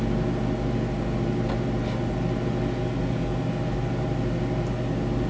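Steady low hum with a faint hiss underneath, unchanging throughout: room tone from a recording setup.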